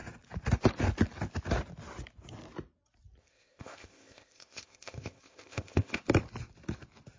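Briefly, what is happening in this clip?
Cardboard shipping box being torn and pried open by hand.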